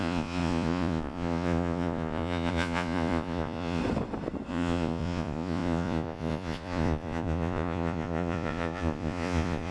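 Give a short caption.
Long freight train passing close at speed: a steady rumble of steel wheels on the rails with a dense, continuous clatter of clicks.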